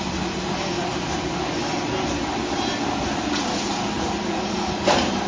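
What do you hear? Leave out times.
CNC lathe turning a stainless steel hose connector under flood coolant: steady machine noise from the spindle and cut with coolant splashing.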